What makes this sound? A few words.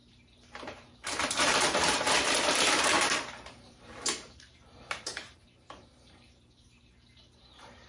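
plastic bag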